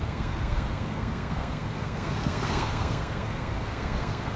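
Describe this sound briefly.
Wind and small waves washing at the shore over a low steady drone from the passing container ship.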